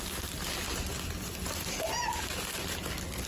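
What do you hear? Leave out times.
Plastic courier bag rustling and crinkling as a child handles it and pulls a box out of it, with a few small clicks.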